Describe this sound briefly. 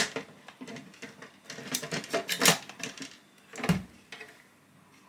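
Plastic parts of a Bosch ART 30 grass trimmer being handled and pushed together: the guard rattling, clicking and scraping against the motor housing.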